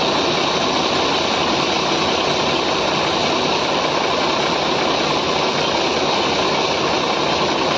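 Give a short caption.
Heavy construction-machine diesel engine running steadily, a loud, even drone with no revving or knocks.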